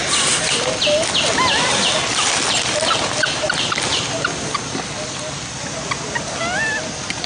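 A scatter of short animal chirps, clicks and clucking calls, busier in the first half and thinning out after about five seconds.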